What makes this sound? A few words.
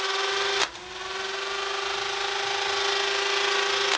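foam dart blaster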